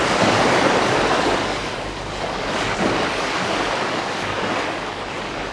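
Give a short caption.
Calm sea wash.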